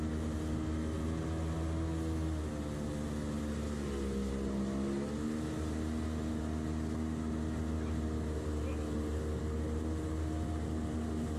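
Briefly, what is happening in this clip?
Outboard jet boat motor running at speed under way, with water and wind rushing.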